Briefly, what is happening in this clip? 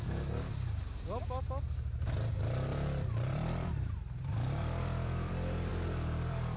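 Quad bike (ATV) engine revving up and down again and again under load as it churns through deep snow.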